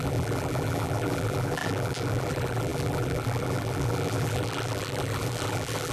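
Fiberglass casting tape being wrapped around a leg cast with gloved hands: faint crinkling and rubbing, with two sharp clicks about one and a half seconds in, over a steady low hum.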